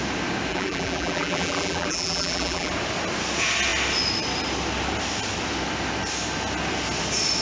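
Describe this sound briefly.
Rotary beer filling machine of a bottling line running with PET bottles: a steady dense mechanical clatter and low hum.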